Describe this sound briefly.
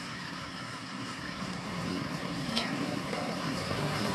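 Diesel engine of a JCB backhoe loader running as it digs and loads earth into a dump truck, the engine note rising and falling with the load. The sound jumps abruptly in level several times.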